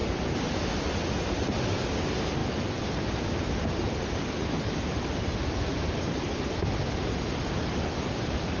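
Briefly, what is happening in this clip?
Steady rushing noise of Niagara Falls and the river.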